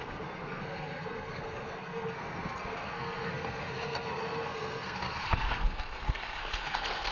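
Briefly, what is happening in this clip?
Battery-powered toy train, a model of the Nanpu limited express, running on plastic toy track: a steady small-motor hum and whine with the rattle of its cars over the track.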